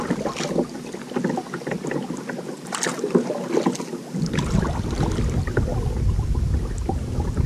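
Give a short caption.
Paddles dipping and splashing in river water as a canoe or kayak is paddled, with irregular splashes and knocks.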